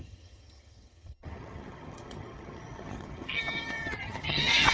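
Domestic cat meowing: two short, high-pitched meows, the first about three and a half seconds in and the second just before the end, over a steady low background hiss.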